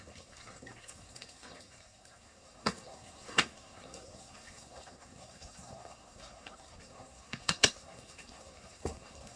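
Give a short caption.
Water splashing and trickling.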